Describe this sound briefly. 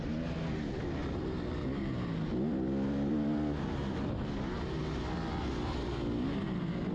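Motocross bike engine being ridden hard.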